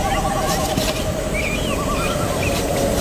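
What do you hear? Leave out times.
Forest ambience from a film soundtrack: a long, steady warbling trill with scattered short bird chirps over a low, even background hiss.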